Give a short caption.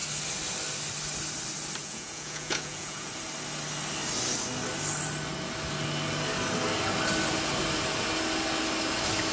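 Automatic padlock drilling machine running: drill spindles cutting padlock bodies with a steady whir and high hiss, broken by a few sharp knocks as the machine steps through its cycle.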